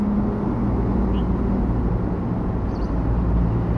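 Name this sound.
engine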